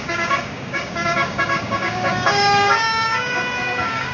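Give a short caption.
A bus's multi-tone telolet air horn playing a tune, note after note in quick steps, over the bus engine's running.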